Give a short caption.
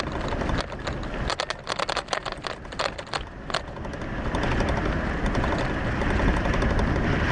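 Jeep Wrangler driving off-road on a rough dirt trail: engine running under a dense rumble of tires crunching over rocks and gravel, with many sharp cracks and knocks throughout.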